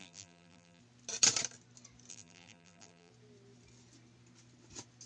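A glass enclosure and small containers being handled and set down on a table: a short clatter of knocks about one and a half seconds in, then a couple of light knocks, over a steady low hum.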